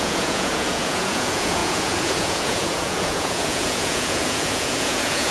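Waterfall heard from a forest path: a steady, unbroken rush of falling water.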